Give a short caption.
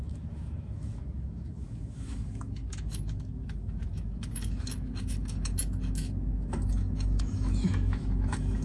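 Steel brackets, U-bolts and nuts of a truck steering stabilizer kit clinking and tapping as they are fitted by hand to the tie rod.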